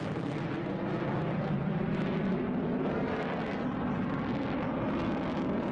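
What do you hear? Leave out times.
F-15 fighter's twin turbofan engines, a loud steady jet roar as the aircraft flies its display overhead. The tone sweeps and shifts as the jet moves across the sky.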